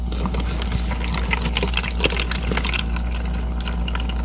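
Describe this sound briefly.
Wet rubber balloon being peeled off a ball of frozen water, with many small crackles and clicks and water trickling into a plastic colander, over a steady low hum.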